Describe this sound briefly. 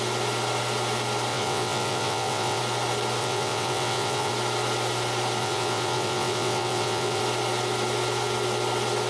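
Gear-head metal lathe running steadily at its lowest speed setting, 70 rpm on the dial: an even hum of motor and headstock gears.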